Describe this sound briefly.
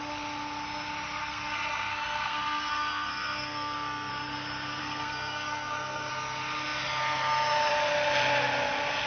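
Radio-controlled 500-size BO-105 scale helicopter with a four-blade main rotor flying passes.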